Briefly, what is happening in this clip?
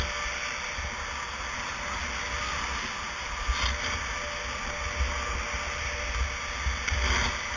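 Wind buffeting a helmet-mounted action camera's microphone over a steady rushing hiss, with a few short sharp knocks.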